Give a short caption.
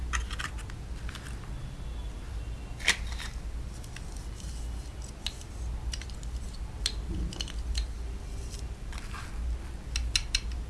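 Small plastic toy food pieces being handled, set down and fitted together: scattered sharp clicks and taps with light rustling, over a steady low hum.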